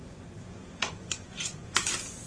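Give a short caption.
Steel spatulas tapping and scraping on the frozen metal plate of a rolled-ice-cream pan as the ice cream base is chopped and spread thin. The sound is irregular runs of sharp clicks and scrapes over a steady low hum.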